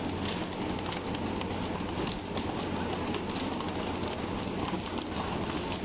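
Steady rain-like hiss of water spraying and splashing aboard a pole-and-line fishing boat, with many short sharp slaps and knocks and a steady low engine hum underneath.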